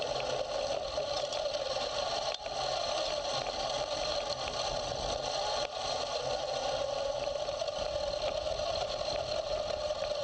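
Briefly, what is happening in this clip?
Motorised off-road skate running over a dirt track, heard from a camera on its frame: a steady motor drone mixed with rattling and scraping from the chassis and wheels.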